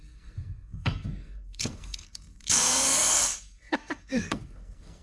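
Compressed air from a shop air hose hissing through a truck air horn for about a second, midway through, with a few small clicks of the fitting before it. The horn gives no proper note because it is plugged up, later found to be a mud dauber nest.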